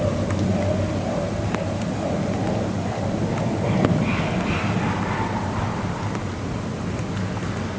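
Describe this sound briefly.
Steady outdoor hiss like light rain.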